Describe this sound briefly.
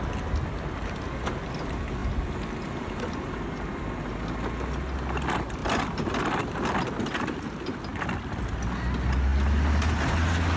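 Street and traffic noise while pedal go-karts and a bike trailer roll along an asphalt road.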